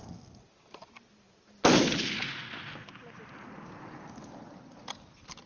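A single hunting rifle shot about one and a half seconds in: a sharp crack followed by a long echoing tail that fades over several seconds. A few faint sharp clicks come before and after it.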